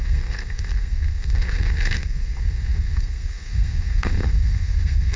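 Plastic sandwich bag crinkling in short bursts as it is handled, with one sharp click a little past the middle, over a steady low wind rumble on the microphone.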